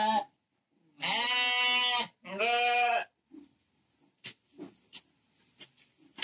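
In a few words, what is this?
sheep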